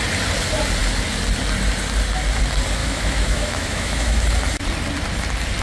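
Wet-weather street ambience: a steady low rumble with a faint hiss over it.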